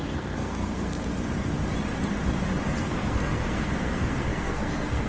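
A car driving, with a steady low rumble of engine and road noise.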